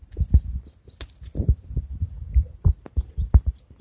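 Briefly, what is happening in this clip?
Irregular low thumps and rumbles on the microphone at uneven intervals, with a faint steady high whine throughout.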